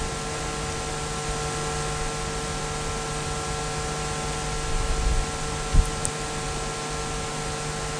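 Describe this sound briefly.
Steady electrical hum of several fixed tones over a constant hiss, with no other sound standing out.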